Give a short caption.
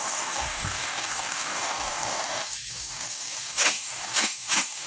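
Spray from a garden hose rinsing bare feet on grass.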